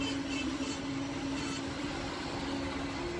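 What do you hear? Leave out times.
Diesel engine of an Eicher coach bus running steadily at highway speed, with road noise, heard from inside the driver's cabin.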